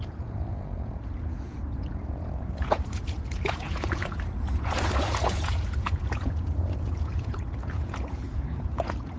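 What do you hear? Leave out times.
Shallow lake water splashing and sloshing around a Boston Terrier as she wades and paddles.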